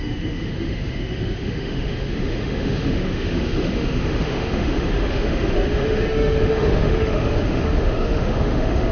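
Stockholm metro train pulling out under a cavern station's rock ceiling: a low rumble with the electric motors' whine rising steadily in pitch as it gathers speed, growing louder. The sound changes abruptly near the end.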